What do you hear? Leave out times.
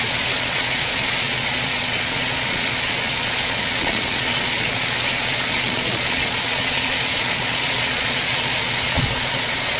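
Beef short rib chunks and onions searing in a large pan on high heat: a steady sizzle with a few louder pops and spatters.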